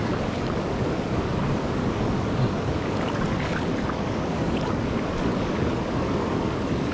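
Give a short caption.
Shallow rocky river rushing over stones close by, a steady even rush of flowing water.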